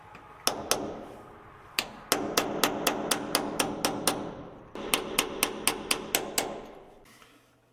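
Hammer striking metal repeatedly, each blow ringing: two blows, then a quick run of about a dozen at roughly six a second, a short pause, and another run of about eight.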